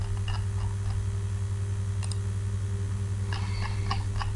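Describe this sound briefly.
Steady low electrical mains hum from the recording setup.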